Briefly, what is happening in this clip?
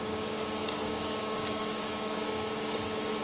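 Steady machine hum made up of several held tones.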